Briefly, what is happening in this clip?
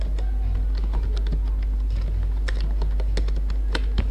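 Typing on a computer keyboard.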